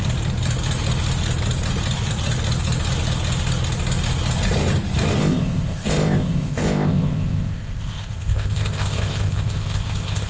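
A car engine idling steadily while its cooling system is topped up with antifreeze, with three brief louder surges about halfway through. The sound cuts off abruptly near the end.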